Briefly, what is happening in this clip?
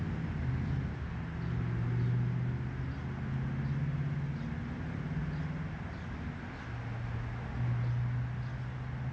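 A low mechanical hum.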